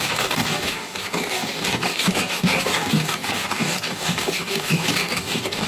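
A wire whisk beating a thin batter in a bowl, clattering rapidly and scraping against the bowl's sides, with many sharp ticks. It is mixing sugar into the milk, yeast and egg for a dough.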